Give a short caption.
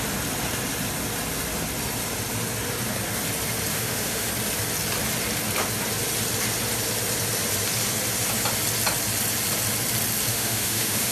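Capelin frying in oil in a nonstick pan over a gas flame at medium-low heat: a steady gentle sizzle over a low hum.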